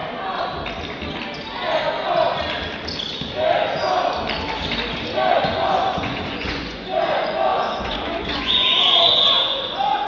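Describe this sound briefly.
Live sound of a basketball game in an arena: the ball bouncing on the hardwood court and short, high sneaker squeaks, with voices echoing in the hall. The sound changes abruptly a couple of times where plays are cut together.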